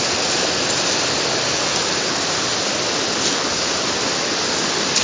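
Rushing river tumbling over rocks: a steady, even noise of fast white water. A few brief clicks come near the end.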